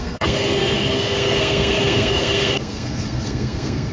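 A steady machine hum with a high whine, starting suddenly about half a second in and cutting off suddenly a little under three seconds in, over a constant low background rumble.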